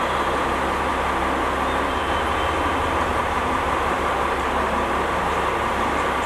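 JR KiHa 40 diesel railcar drawing slowly into a station platform and easing to a stop, its diesel engine giving a steady drone over the rolling noise of the train.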